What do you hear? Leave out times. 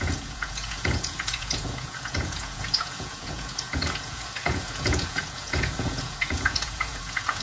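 Sweet potato fritters deep-frying in oil: faint, irregular crackling and ticking over a soft hiss.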